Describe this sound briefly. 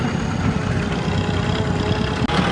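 Farm tractor's diesel engine running steadily as it tows a loaded trailer of rice sacks.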